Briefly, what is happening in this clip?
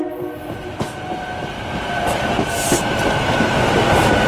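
SEPTA Silverliner V electric commuter train coming into the station.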